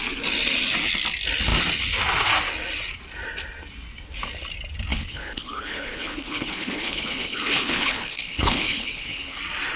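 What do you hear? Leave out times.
Mountain bike riding on a dirt trail: the freehub's ratchet ticks as the bike coasts over a rough hiss of tyres and air. Two sharp thumps.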